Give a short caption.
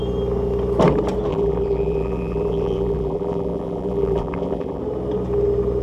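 Bobcat compact excavator's diesel engine running steadily with its hydraulics working the boom and bucket as it digs wet mud. Three sharp knocks come through the drone.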